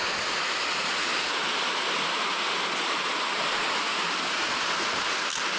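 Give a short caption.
Steady rush of water flowing down a concrete spillway channel.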